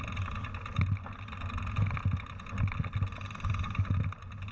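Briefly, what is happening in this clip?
Mountain bike riding over a rough, rocky dirt trail, heard from a handlebar-mounted camera: constant jolting, rattling and knocking of the bike and camera mount, with wind rumbling on the microphone.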